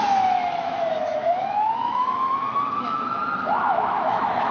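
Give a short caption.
Ambulance siren wailing in one slow fall and rise of pitch.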